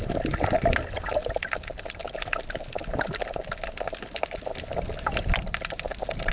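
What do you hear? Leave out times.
Water sloshing and bubbling around a camera carried by a snorkeler at and just under the surface, with many small sharp clicks and crackles throughout.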